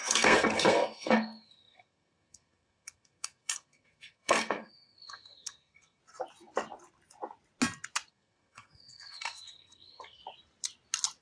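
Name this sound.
screwdriver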